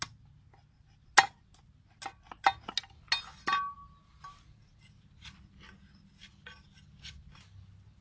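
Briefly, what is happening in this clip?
Irregular sharp knocks and clinks of hand-tool work: a knife chopping at a forked wooden slingshot frame against a log, and a hammer tapping on a metal block.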